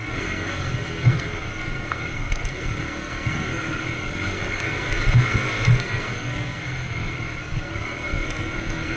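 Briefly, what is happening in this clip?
Dirt bike engine running steadily while riding a bumpy trail.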